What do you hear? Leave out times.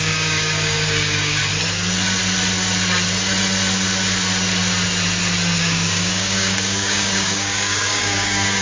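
Rotary tool on a flexible shaft running steadily with a high whine, spinning a small wire brush against a steel scissor blade to scrub off rust. Its pitch steps and dips several times.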